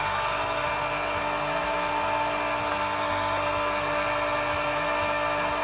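Electric meat grinder running steadily under load as it grinds chunks of venison through its coarsest plate, a constant motor hum.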